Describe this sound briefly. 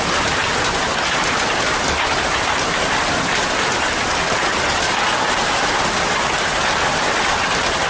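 Steady heavy rain falling, an even hiss with many close drops ticking sharply here and there.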